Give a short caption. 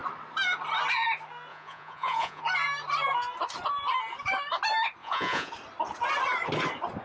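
A flock of chickens clucking continuously in overlapping short calls, with a rooster crowing among them.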